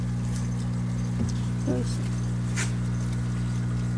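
A steady low hum, with a few faint rustles and light taps as plant leaves are handled, and a brief faint murmur of a voice about two seconds in.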